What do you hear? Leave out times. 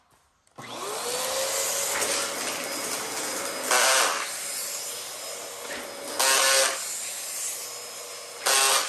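Dyson DC14 upright vacuum cleaner running over carpet, its motor whining steadily.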